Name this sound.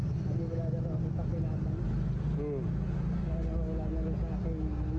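vehicle engine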